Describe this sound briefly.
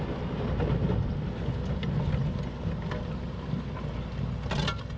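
John Deere 6930 tractor's six-cylinder diesel engine pulling hard as it ploughs, with a steady drone.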